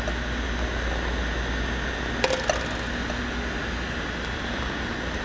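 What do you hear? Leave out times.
Steady low hum throughout, with a few sharp clicks of golf balls being putted on a hardwood floor.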